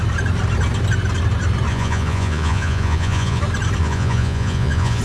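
Side-by-side utility vehicle's engine running steadily while driving, heard from inside the cab as an even low drone, with a few light rattles.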